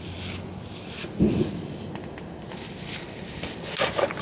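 Handling noise from a phone against fabric: a soft low thump about a third of the way in, then a quick cluster of sharp clicks and rustles near the end.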